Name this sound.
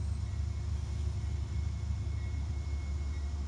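train horn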